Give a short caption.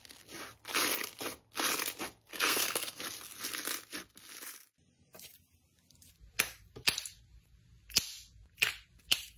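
Slime squeezed and kneaded by hand, making dense crackling squishes.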